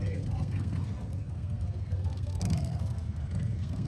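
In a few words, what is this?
crowd chatter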